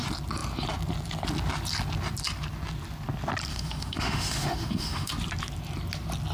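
Close-miked chewing and crunching of crispy deep-fried pork belly (lechon kawali) with rice: a run of irregular crunches and mouth clicks.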